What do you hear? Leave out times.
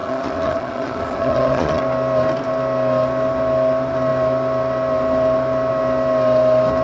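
Case 580C backhoe engine running at steady working throttle while the boom is worked.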